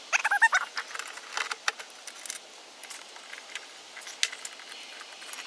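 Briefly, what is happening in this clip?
Phillips screwdriver turning out a tail-light mounting screw on a 2004 Chevy Tahoe: a run of small metallic clicks and ticks as the screw is backed out.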